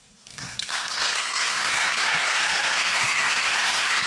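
Audience applause, starting about half a second in and building within a second into steady clapping.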